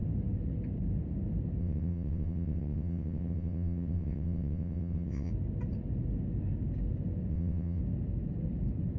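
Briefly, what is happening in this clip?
Steady cabin noise of an Airbus A320neo in descent: a low rumble of airflow and its Pratt & Whitney PW1100G geared-turbofan engines.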